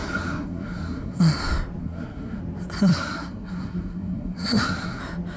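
A person breathing hard in repeated heavy breaths, with three louder gasps whose voiced part drops in pitch, over a steady low hum.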